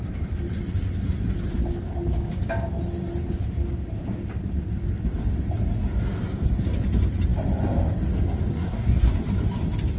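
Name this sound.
freight train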